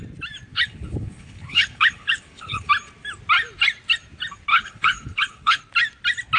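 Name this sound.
dog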